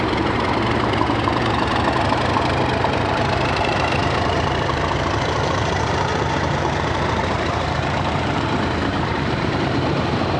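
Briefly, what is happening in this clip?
Class 37 diesel locomotive's English Electric V12 engine running steadily as it slowly moves a test train along the track.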